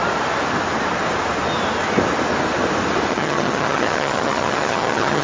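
Steady outdoor noise of wind and distant city traffic, an even hiss with no voices.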